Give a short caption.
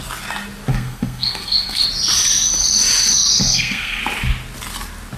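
Hand wire whisk beating sponge-cake batter in a plastic bowl: irregular taps and scrapes of the whisk against the bowl.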